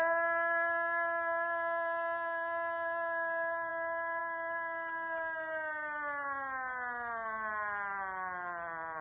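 A man's voice imitating an air-raid siren through cupped hands: one long, loud held tone that keeps a steady pitch, then slowly slides down from about five and a half seconds in, like a civil-defence siren winding down.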